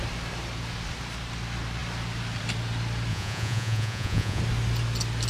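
Motor yacht's engine running steadily under way, a constant low hum, with a steady rushing noise of wind and water over it.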